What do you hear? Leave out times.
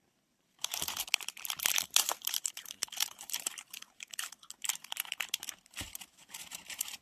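Close-up crunching and chewing of a crunchy sweet snack.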